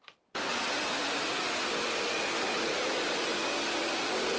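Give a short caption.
Electric jigsaw cutting a white-faced board along a straightedge guide.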